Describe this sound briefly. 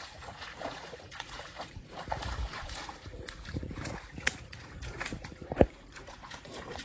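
Saint Bernard wading in a shallow rocky stream: water sloshing and splashing around its legs over the stream's trickle, with a few sharp clicks.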